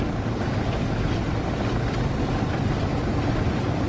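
Vehicle driving along a dirt track: steady engine and tyre rumble with wind buffeting the microphone.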